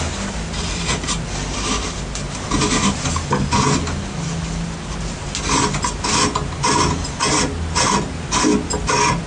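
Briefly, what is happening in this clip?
A hand rubbing around the inside of a brass shower valve escutcheon plate, in a run of short rubbing strokes.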